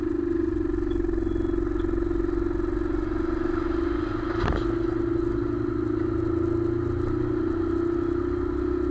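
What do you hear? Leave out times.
Container truck's diesel engine and drivetrain droning steadily at highway cruising speed, with road rumble from the tyres and skeletal trailer.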